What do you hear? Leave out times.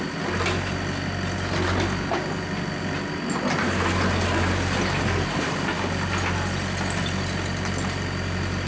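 Doosan DX55W wheeled mini excavator's diesel engine running steadily as it works. Over it comes repeated clattering and crunching as the bucket scrapes into a pile of broken brick and stone, and as the rubble tumbles into a steel dump-truck bed.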